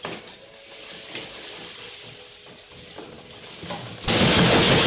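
Granulated sugar pouring from a large bag into a plastic water cooler: a soft steady hiss, then about four seconds in a much louder rush of sugar as the bag is tipped fully upside down.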